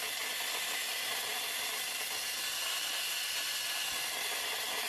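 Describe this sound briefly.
Stihl battery-powered chainsaw running steadily as its bar nose cuts and shapes wood, a steady high whine over the hiss of the chain through the timber.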